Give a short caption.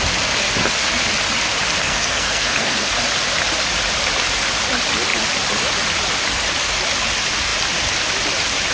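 Waterfall running steadily, an even hiss of falling water.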